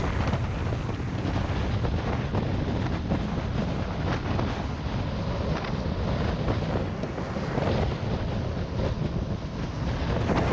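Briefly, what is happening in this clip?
Heavy wind buffeting on the camera's microphone at downhill skateboarding speed, over the rumble of skateboard wheels rolling on asphalt.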